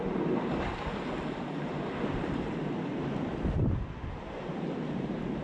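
Sea surf washing against a rocky shoreline, with wind buffeting the microphone. There is one brief louder low thump about three and a half seconds in.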